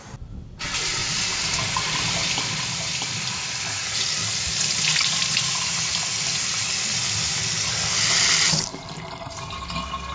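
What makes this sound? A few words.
water tap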